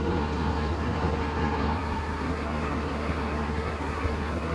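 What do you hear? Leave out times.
Swaraj tractor's diesel engine running steadily, heard from the driver's seat as the tractor is driven along a field.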